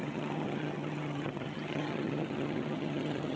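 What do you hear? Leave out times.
Motorcycle engines running together in a mass ride, heard as a loud, steady, muddy din.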